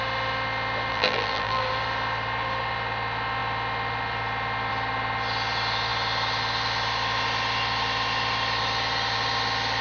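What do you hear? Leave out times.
Lorry engine running steadily to power its truck-mounted hydraulic loader crane, with a steady mechanical whine over the engine hum.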